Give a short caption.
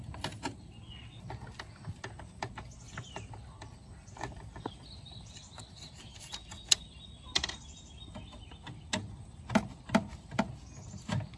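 Hand screwdriver turning out small screws from a stereo's sheet-metal chassis: scattered small clicks, scrapes and taps of metal on metal.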